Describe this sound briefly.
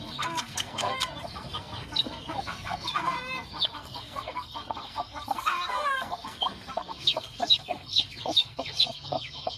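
Newly hatched chicks peeping rapidly and continuously.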